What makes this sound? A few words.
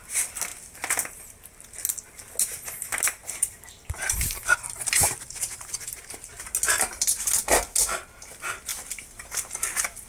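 rooster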